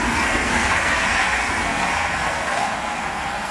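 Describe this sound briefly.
Silver streamlined electric train passing through the station at speed.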